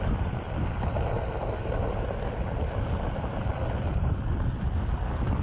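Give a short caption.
Onewheel tyre rolling steadily over a gravel desert trail, with wind buffeting the camera microphone.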